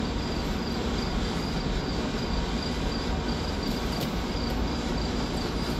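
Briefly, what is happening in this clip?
Crickets chirping in a steady, evenly spaced rhythm over a constant background hiss.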